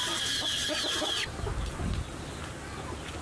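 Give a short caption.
Chickens clucking over a loud, steady high-pitched drone.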